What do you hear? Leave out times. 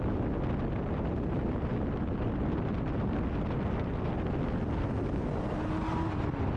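Turbocharged 4G63T four-cylinder car engine under hard acceleration.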